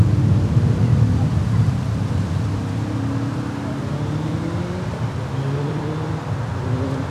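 Class 37 diesel locomotive's English Electric V12 engine working hard as it passes, a deep, wavering engine note that is loudest at the start and slowly fades as the locomotive draws away.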